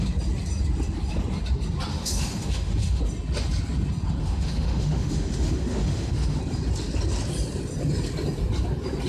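Loaded freight train of oil tank cars rolling past at close range: a steady heavy rumble of wheels on rail with irregular sharp clacks as the wheels cross rail joints. A brief high metallic screech sounds about two seconds in.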